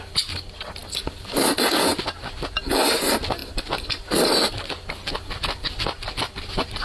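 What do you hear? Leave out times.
Close-miked eating of thick noodles in sauce: several short, loud slurps of noodles being sucked in, with wet chewing and lip smacks in between.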